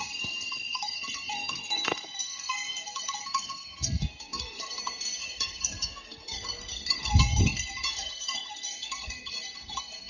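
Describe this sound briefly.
Cowbells on grazing alpine livestock clanking and ringing irregularly as the animals move.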